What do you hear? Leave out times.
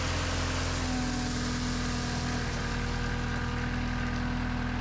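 Engine of a Moffett truck-mounted forklift running steadily.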